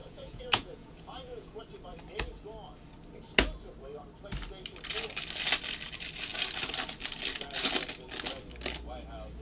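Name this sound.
card pack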